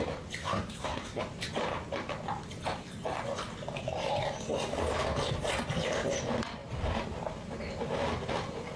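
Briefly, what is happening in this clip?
Close-miked mouth sounds of a person biting, sucking and chewing soft jelly: a fast, continuous run of wet smacks, clicks and squelches.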